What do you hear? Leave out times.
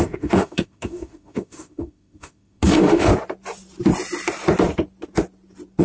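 Molded toddler-bed rails and end panels knocking and clacking as they are pushed and fitted together by hand. The knocks are irregular and sharp.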